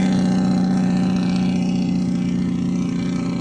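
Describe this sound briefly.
Diesel engine of a loaded logging truck running steadily under load.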